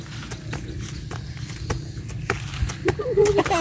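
A garden hose swung as a jump rope, tapping the grass on each turn as a girl skips over it: a regular series of light taps, about two or three a second. Voices come in near the end.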